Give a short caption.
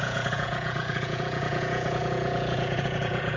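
Honda Dio two-stroke scooter engine, tuned with a Polini Corsa cylinder kit, Malossi crank, Polini 24 PWK carburettor and Arrow expansion-chamber pipe, idling steadily through the exhaust.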